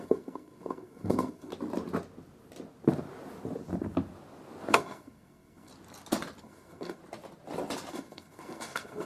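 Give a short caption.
Hands searching through household things (papers by a printer, fabric storage boxes, bedding): an irregular run of knocks, taps and rustling.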